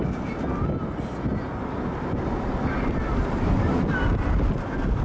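Steady road and engine noise of a moving car, heard from inside, with wind buffeting the microphone.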